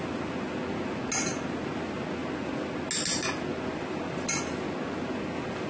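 A metal spoon and a mesh kitchen strainer clinking as they are handled and set down: one sharp clink, then a quick double clink a couple of seconds later, then a fainter one.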